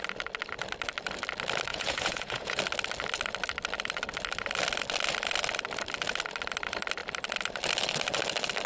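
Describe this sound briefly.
Cyclocross bike ridden fast over bumpy grass, heard from a seat-mounted camera: constant rapid rattling and knocking from the bike and camera mount, with tyre and wind noise and a steady high tone underneath.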